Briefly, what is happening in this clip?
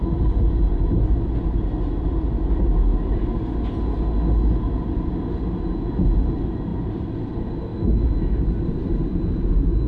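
Stadler Variobahn light-rail tram running along its track, heard from inside the driver's cab: a steady low rumble of wheels and running gear with a faint high whine.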